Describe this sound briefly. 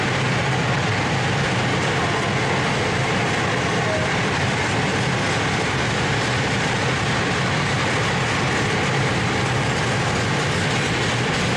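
Freight train of open-top gondola wagons rolling past close by: the steady, loud noise of wagon wheels running on the rails.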